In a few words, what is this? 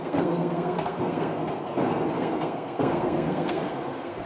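perforation press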